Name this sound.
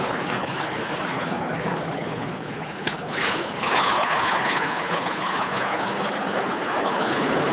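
street traffic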